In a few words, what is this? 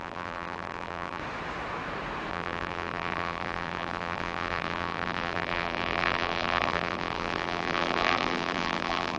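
jet airliner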